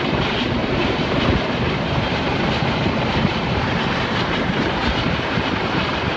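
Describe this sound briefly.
U.S. Coast Guard helicopter's rotors beating in a fast, steady chop over a rushing whoosh, holding even throughout.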